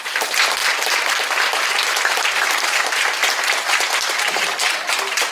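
Audience applauding: many people clapping at once. It swells quickly at the start and thins out near the end.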